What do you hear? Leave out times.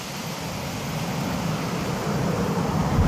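Concrete being pumped out through a concrete pump's delivery hose onto a floor slab.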